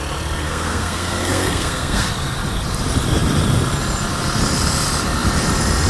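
Motorcycle engine running as the bike speeds up, with rushing wind noise on the microphone that grows louder as speed rises.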